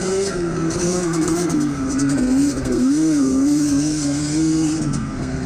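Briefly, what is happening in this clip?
Dirt bike engine heard from the rider's own bike, revving hard and dropping off again and again as it accelerates, shifts and slows through a lap. The pitch climbs in repeated rising sweeps, with sharp drops between them.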